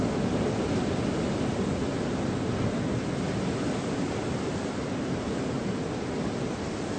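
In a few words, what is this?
rushing noise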